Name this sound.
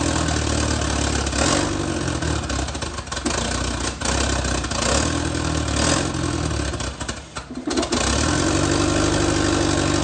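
truck engine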